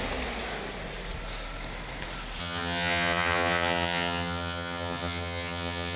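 BMW X5 E53's three-litre inline-six petrol engine running steadily with a low drone. About three seconds in, a rush of hiss swells up for over a second and fades.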